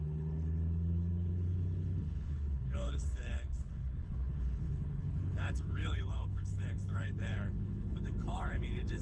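Supercharged C7 Corvette V8 with headers and a loud aftermarket exhaust, heard from inside the cabin, pulling at low rpm through the lower gears on light throttle. The engine note climbs a little for about three seconds, breaks at a gear change, then carries on as a low, steady drone in a higher gear.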